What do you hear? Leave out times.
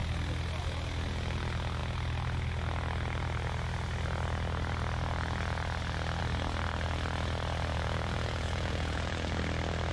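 Military helicopter running on the ground.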